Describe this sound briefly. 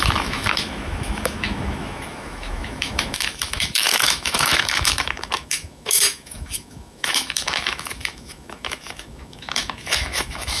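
A plastic zip-top storage bag crinkling and rustling as hands press the air out of it, seal it and knead the cucumber slices and yogurt-miso marinade inside.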